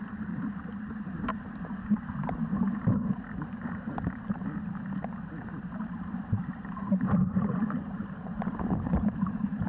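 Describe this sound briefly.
Muffled underwater noise picked up through a camera's waterproof housing: an uneven low rush of moving water, swelling and easing, with scattered small clicks and knocks.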